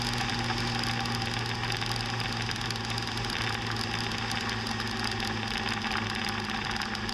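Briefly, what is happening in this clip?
Motor scooter engine running steadily at cruising speed, mixed with a constant rush of wind and road noise.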